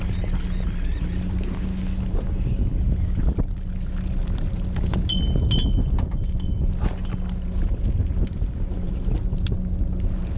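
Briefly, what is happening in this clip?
A fishing boat's engine running with a steady low hum, mixed with wind buffeting the microphone. Scattered clicks and knocks of fishing gear being handled sound over it, with a couple of brief high squeaks.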